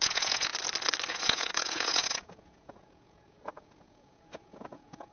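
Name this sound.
spray can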